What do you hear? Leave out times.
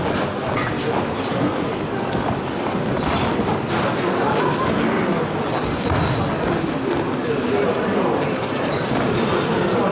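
Boxing-match ambience.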